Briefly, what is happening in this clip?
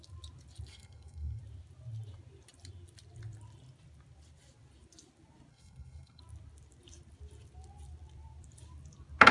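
Large kitchen knife cutting open a raw chicken leg quarter by hand.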